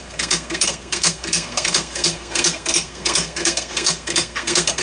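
3D-printed PLA+ grasshopper-escapement pendulum clock running, its escapement ticking steadily at about four clicks a second.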